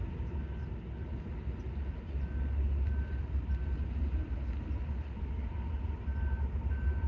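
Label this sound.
freight train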